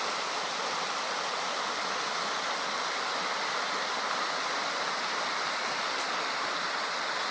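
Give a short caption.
Small creek rushing steadily over rocks and little cascades, a constant even rush of water.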